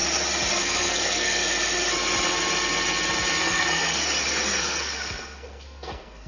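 Signora Daily Chopper, a 300-watt electric food chopper, running steadily as it minces shallots and garlic without water, held on for several seconds for a fine chop rather than a 3-second coarse one. It runs down and stops near the end.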